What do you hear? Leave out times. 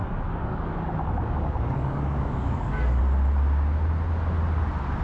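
Car driving on a city road: steady tyre and wind noise with a low rumble.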